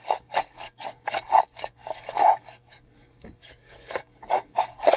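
Nylon starter rope rubbing and rasping as it is handled and drawn through a snowmobile recoil starter housing: a string of short, irregular rasps, with a longer, louder rasp near the end.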